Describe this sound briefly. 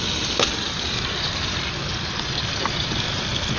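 Food frying over a wood fire: a steady sizzling hiss with a few sharp pops scattered through it.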